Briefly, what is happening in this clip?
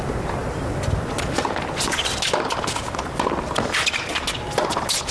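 Tennis rally on a hard court.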